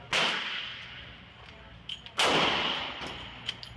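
Two handgun shots about two seconds apart, each a sharp crack followed by a long echoing tail off the walls of an indoor range.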